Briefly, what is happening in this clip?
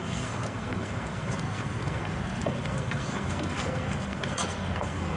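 Open-air background with faint voices and a steady low hum, broken by a few sharp clicks; the band is not yet playing.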